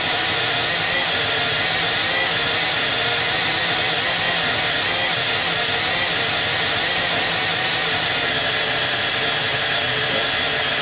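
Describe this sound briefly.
Kenwood Chef stand mixer motor running with a steady high whine, spinning the whisk in an empty bowl. The speed dial is being turned.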